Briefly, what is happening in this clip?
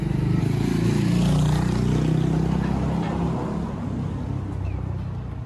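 A motor vehicle passing close by on the street.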